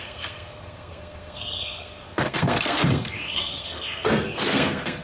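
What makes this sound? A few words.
aluminum sheet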